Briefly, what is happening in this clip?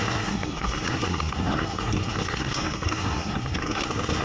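Mountain bike riding fast down a dry dirt trail: steady tyre and air noise, with frequent rattles and clicks from the bike going over bumps and roots, picked up by a handlebar-mounted camera.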